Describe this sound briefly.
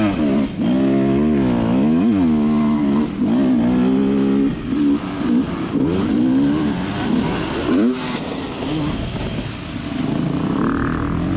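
Sherco 300 enduro motorcycle engine revving hard, its pitch swinging rapidly up and down as the throttle is opened and closed.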